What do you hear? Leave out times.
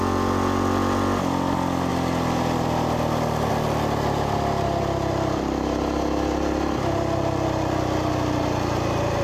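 Coleman BT200X mini bike's single-cylinder 196cc four-stroke engine running under load, its pitch stepping and gliding up and down as the throttle is worked.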